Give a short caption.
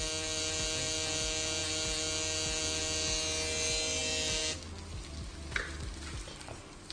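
Permanent-makeup machine pen buzzing steadily while shading the eyebrow.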